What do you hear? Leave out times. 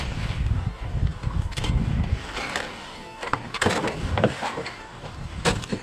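Wind buffeting the microphone over water sloshing around a small fishing boat.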